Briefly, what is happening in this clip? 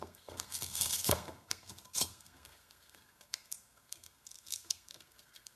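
Crocheted cotton bracelet being rolled down a tapered plastic tumbler by hand: crinkling and rubbing of the plastic.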